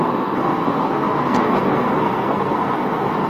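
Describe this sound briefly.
A red onion being sliced thin against a boti's upright blade.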